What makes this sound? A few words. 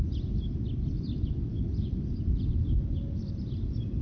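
wind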